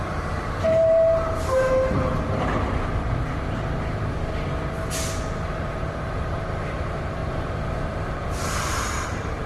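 Door-closing chime of an NYC subway R62A train: a two-note descending chime, one higher tone then a lower one. Short hisses of air from the train's pneumatics follow a few times over the train's steady hum.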